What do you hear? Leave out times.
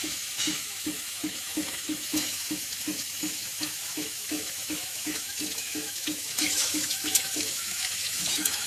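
Eggs frying in hot oil with onions and chillies in a black karai, sizzling, with a metal spatula scraping and clicking against the pan as they are stirred.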